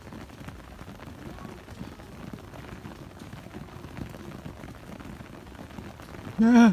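Steady hiss and patter of rain and wet snow falling on garden leaves and ground during a winter storm. A woman's voice sounds briefly near the end.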